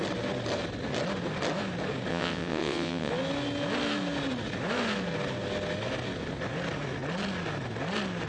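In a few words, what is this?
motorcycle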